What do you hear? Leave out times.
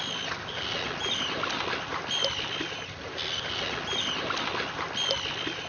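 Birds calling overhead.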